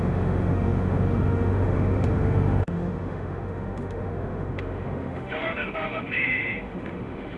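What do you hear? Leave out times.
Steady engine hum and road noise of a car driving along a highway, heard from inside the vehicle. It changes abruptly a few times, at cuts in the recording.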